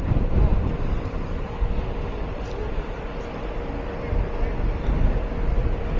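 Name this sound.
wind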